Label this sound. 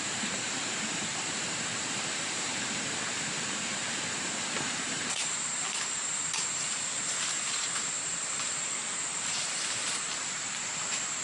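footsteps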